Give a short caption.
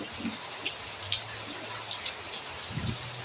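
Steady rain falling on a roof and wet paving: an even hiss with many separate drops ticking close by.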